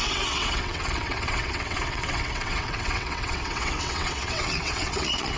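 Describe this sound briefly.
Sonalika DI 47 RX tractor's three-cylinder diesel engine running as it hauls a trolley loaded with soil.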